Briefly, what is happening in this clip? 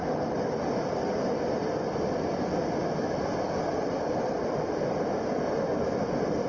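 A train running past on the rails, a steady unbroken rumble of wheels and wagons with no let-up.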